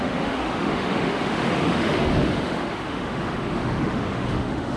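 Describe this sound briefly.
Ocean surf washing onto a sand beach as a steady rushing noise, with wind buffeting the microphone.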